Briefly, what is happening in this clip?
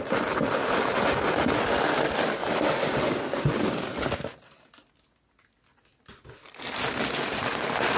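Plastic air-pillow packing and a cardboard box being handled, crinkling and rustling.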